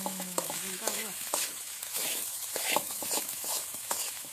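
Metal spoon scraping and clinking against a steel wok as rice fried with egg is stirred, a string of sharp clicks and scrapes. A short voice sounds in the first second.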